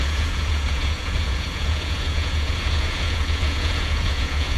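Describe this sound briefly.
Stallion Centaur 250 Max motorcycle cruising at a steady speed, its engine running under a heavy, fluctuating wind rumble on the microphone.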